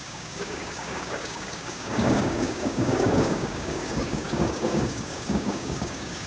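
Steady rain with a roll of thunder that swells in about one and a half seconds in, rumbles on in uneven surges, then fades.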